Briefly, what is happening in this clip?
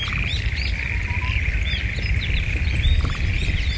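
Dense chorus of frogs calling without a break, a steady mass of calls with many short rising chirps above it. The recordist takes the frogs to be mostly black-spotted pond frogs (tonosama-gaeru), perhaps with other species among them.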